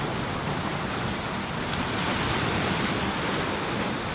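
Steady wash of sea surf breaking on a rocky shore, with a few faint clicks of footsteps on loose beach stones.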